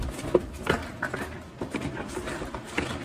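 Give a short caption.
A cardboard parcel being opened by hand, with faint, irregular crackles, scrapes and taps as its flaps are pulled back and the packaging inside is handled.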